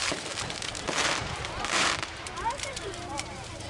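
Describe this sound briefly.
Fireworks going off: several short hisses of launching rockets and a run of sharp bangs and crackles.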